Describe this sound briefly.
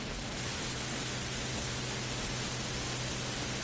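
The jet engine of the Flash Fire jet truck running close to the microphone: a loud, steady rushing noise over a low hum.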